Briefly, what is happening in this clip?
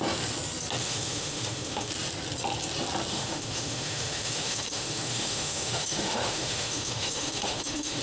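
Wooden spatula stirring poha (flattened rice) in a non-stick kadhai over a high gas flame, with irregular taps and scrapes against the pan and a light sizzle.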